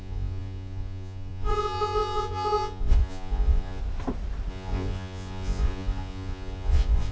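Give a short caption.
Low, steady rumble of a double-decker bus driving through city traffic, heard from inside.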